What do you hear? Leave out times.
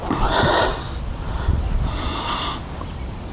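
A person's breathing close to the microphone.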